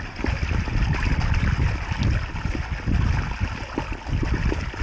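Water running through a shallow muddy channel, with irregular small splashes as a hand scoops fish out of a water-filled pit.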